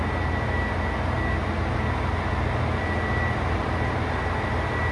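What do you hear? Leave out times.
JR Hokkaido H100 diesel-electric railcar pulling out and moving away, its diesel engine running with a faint rising electric whine as it gathers speed. A steady low hum remains after it has gone.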